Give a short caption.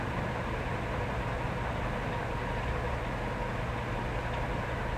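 Steady hum and hiss with no speech.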